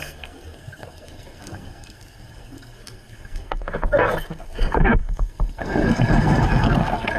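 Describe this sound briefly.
Scuba regulator breathing heard through a GoPro's underwater housing: two long gurgling rushes of exhaled bubbles, with a fainter hiss of inhalation between them.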